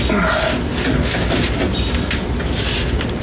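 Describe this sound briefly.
Hand lever grease gun being pumped into a front-suspension grease fitting.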